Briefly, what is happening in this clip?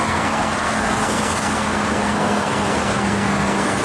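Freight train of coal hopper cars rolling past with a steady rumble, mixed with city traffic noise.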